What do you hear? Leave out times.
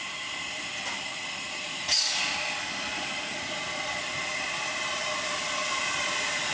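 Narrow-gauge steam locomotive working in a station yard.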